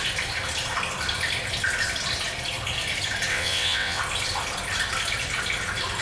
Meramec Levee, Valley Park, Missouri, USA - East Gatewell
Recording of gatewell in eastern section of Valley Park Meramec Levee